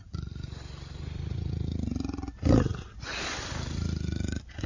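Tiger vocalizing: rough, pulsing growls start abruptly. The loudest moment is a short burst a little under three seconds in, followed by a breathy, hissing snarl.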